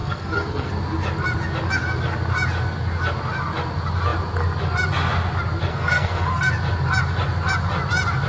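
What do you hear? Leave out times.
Steam locomotive working slowly toward the listener with a passenger car, a steady low rumble with a rapid patter of clicks from the exhaust and wheels on the rail joints.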